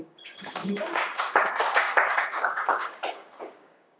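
Small audience applauding, a dense patter of many hand claps that swells about half a second in and fades out before the end.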